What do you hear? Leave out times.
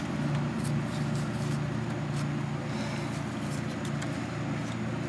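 A steady low machine hum with scattered light clicks as the carburetor's throttle linkage is worked by hand; the throttle is binding.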